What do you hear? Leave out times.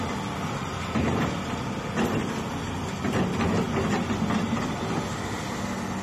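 Doosan DH215-9E crawler excavator's diesel engine running steadily while the boom, arm and bucket are worked, with a clunk now and then.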